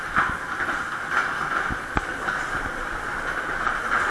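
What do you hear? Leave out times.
A Maxwell Waltzer car spinning and rolling round its undulating track, heard from on board: a steady rolling noise with a few sharp knocks.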